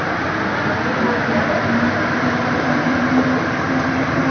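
Santiago Metro NS16 train pulling out of a station: the traction motors whine over the steady rail running noise, and the whine rises about a second in and then holds steady.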